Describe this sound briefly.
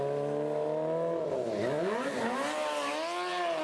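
Stunt motorcycle engine revving hard up and down again and again, with tyre screech and skidding as the rear tyre spins in a smoking burnout.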